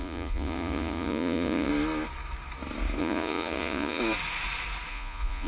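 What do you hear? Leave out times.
Dirt bike engine ridden hard over rough ground, its revs rising and falling again and again as the throttle opens and closes. Wind rushes over the helmet-mounted microphone underneath.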